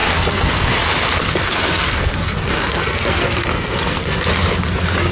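A steady low engine hum, with wind and rustling noise over it and faint footsteps on dry stubble.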